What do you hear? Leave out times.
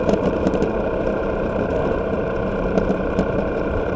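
Motorcycle engine running steadily at cruising speed, with road and wind noise, inside a road tunnel.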